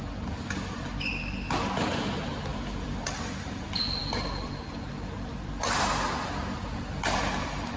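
Badminton rally: rackets smack a shuttlecock about every one and a half seconds, each hit echoing in the hall, the loudest about two-thirds of the way through. Two brief high squeaks of shoes on the court floor fall in between.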